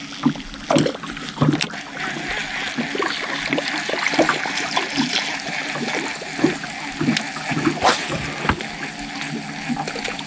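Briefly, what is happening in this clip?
Small waves lapping against a fishing boat's hull, with scattered light clicks and knocks from rod and reel handling.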